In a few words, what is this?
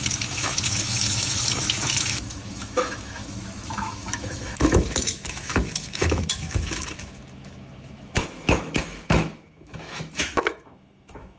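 water tap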